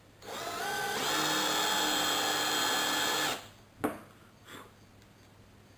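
Power drill with a Forstner bit boring a shallow hole in a wood block. The motor spins up about half a second in, rising in pitch, then runs at a steady high whine for about two seconds and stops abruptly. A sharp click follows half a second later.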